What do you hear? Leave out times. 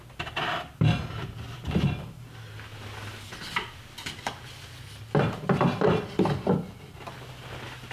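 Table tennis paddles being hung on the wooden pegs of a wall-mounted holder and ping pong balls set on its wooden shelf.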